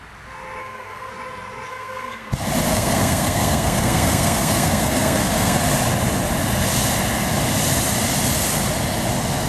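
Hot-air balloon propane burner igniting suddenly about two and a half seconds in, then firing in one long, loud, steady blast as it heats the air in the upright envelope.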